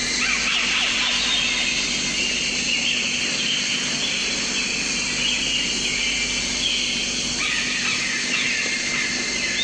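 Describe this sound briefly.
Many birds chirping and singing together in a dense, continuous chorus of short overlapping calls and trills.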